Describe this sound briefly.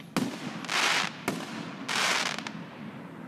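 Consumer aerial fireworks going off one after another.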